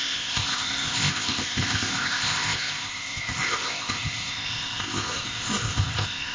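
Dremel rotary tool with a grinder bit running, a steady motor whine that wavers in pitch as the bit is pressed on, with a gritty grinding noise over it as it files down sharp ceramic and grout edges on a mosaic piece.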